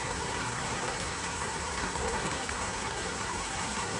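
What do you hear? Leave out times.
Small motor in a homemade model tractor running steadily with a fast, even rattle.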